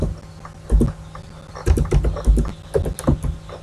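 Typing on a computer keyboard: an uneven run of key presses, two or three a second, each a sharp click with a dull thud.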